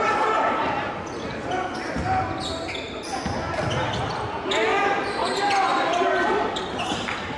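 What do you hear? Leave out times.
Basketball being dribbled on a hardwood gym floor during a game, with short knocks of the bounces among the voices of players and spectators in the large hall.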